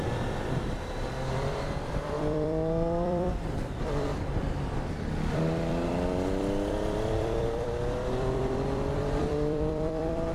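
Triumph Street Triple 765's three-cylinder engine accelerating hard through the gears. Its pitch rises steadily, dips at gear changes about three seconds in and again near the end, then climbs again, over constant wind rush.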